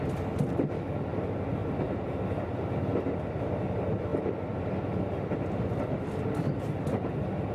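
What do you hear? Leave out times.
A KiHa 185 series diesel railcar underway, heard from inside the car: the steady rumble of its diesel engine and wheels on the rails, with occasional faint clicks from the track.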